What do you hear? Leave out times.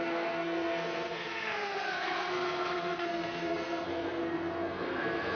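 Endurance racing motorcycles running at speed past the pit straight, several engine notes overlapping, each dropping in pitch as it goes by.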